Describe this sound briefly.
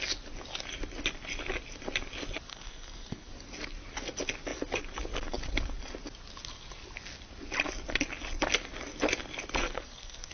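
Close-miked eating sounds of a person chewing soft pancakes: many small wet clicks and crackles of the mouth, coming in uneven clusters.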